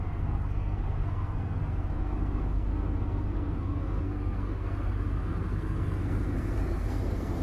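Narrowboat's diesel engine running steadily at cruising speed, a low, even engine note under a haze of water and wind noise.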